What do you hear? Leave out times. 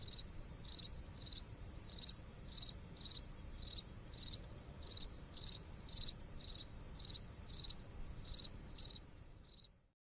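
Spring field cricket chirping.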